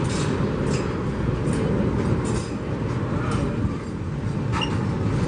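Train passing close by: a loud, steady rumble with scattered sharp clicks at uneven intervals.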